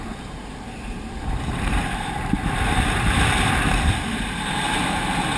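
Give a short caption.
Wind rushing over the microphone of a camera worn by a paraglider pilot in flight, swelling and easing.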